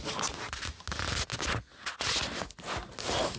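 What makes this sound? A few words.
rustling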